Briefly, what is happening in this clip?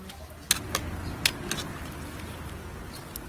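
Metal cookware clinking and knocking as vegetable pieces are tipped from a metal bowl into a pan of boiling water over a wood fire, over a low steady bubbling.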